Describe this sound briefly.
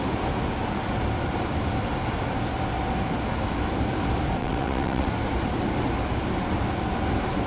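Cabin noise inside an Osaka Metro Midosuji Line subway car running steadily between stations: an even rumble and rush of wheels on rails with a faint steady whine.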